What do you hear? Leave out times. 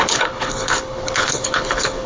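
A cat pawing at and stepping on papers on a desk: irregular clicks and paper rustles in scattered clusters, over a faint steady electrical hum.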